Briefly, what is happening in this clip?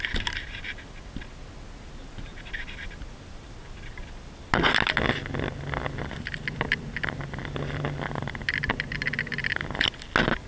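Handling noise of fishing gear on a boat deck: two short spells of rustling.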